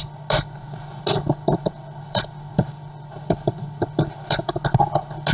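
Typing on a computer keyboard: irregular keystrokes in small runs, with two sharper clacks near the end, over a faint steady hum.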